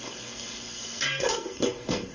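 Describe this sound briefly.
Chopped onions, garlic and green chillies sizzling in oil in a wok.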